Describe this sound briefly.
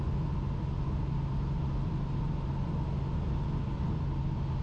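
Helicopter in flight: a steady engine and rotor drone, a strong low hum with a constant higher tone over even noise, unchanging throughout.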